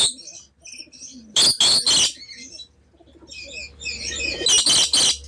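Black lory (a parrot) calling with short, loud screeches in three clusters of two or three: at the start, about one and a half seconds in, and about four and a half seconds in. Softer, high chattering comes in between.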